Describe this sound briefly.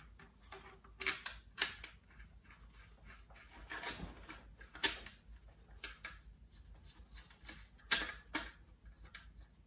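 Light, irregular metal clinks and taps of a wrench on the oil line fittings under a Mopar flathead six block.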